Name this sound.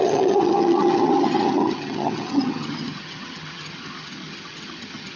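growling voice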